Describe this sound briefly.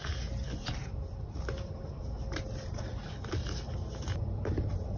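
Pressed chunks of baking soda squeezed and crumbled in the hands over loose powder: faint, soft crunching and crumbling with scattered sharp little cracks as the chunks break apart.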